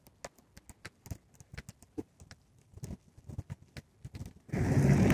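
A bonfire of brush and dry leaves crackling, with sparse, irregular sharp snaps. Nearly four and a half seconds in, a loud, steady rushing noise cuts in abruptly as the flames blaze up.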